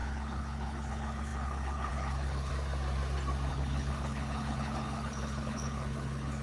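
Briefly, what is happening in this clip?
Diesel engine of heavy earthmoving machinery running steadily, with a few sharp knocks and clanks.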